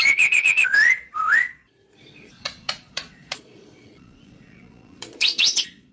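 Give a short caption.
White-rumped shama (murai batu) singing.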